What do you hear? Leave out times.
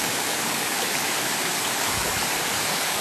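Bigăr Waterfall: many thin streams of water falling over a moss-covered rock dome and splashing into the pool below, a steady rushing hiss.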